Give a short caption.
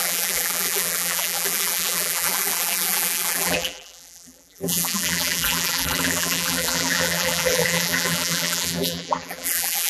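Kitchen tap running into a glass bowl of rice while the rice is rinsed and swished by hand, water splashing steadily.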